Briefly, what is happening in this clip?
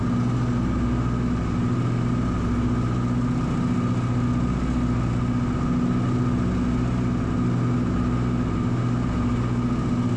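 Ford Tri-Motor's radial engines running steadily in flight, heard from inside the cabin: a loud, even drone with a low throb and no change in power.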